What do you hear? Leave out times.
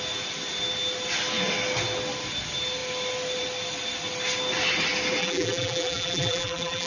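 Electric balloon inflator running steadily with a constant motor whine and blower hiss as balloons are filled. A few brief rubbing sounds from the balloons being handled come through over it.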